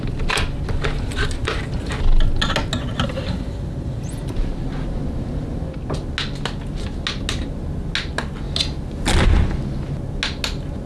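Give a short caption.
Hard plastic clicks, taps and light rattles as AA batteries are handled and loaded into a plastic lightstick's battery compartment, in scattered irregular handling sounds.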